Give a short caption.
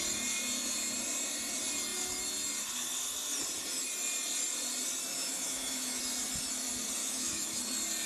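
Circular saw cutting a wooden board lengthwise, its blade running at a steady pitch through the cut.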